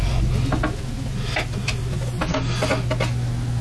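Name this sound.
pouring compost material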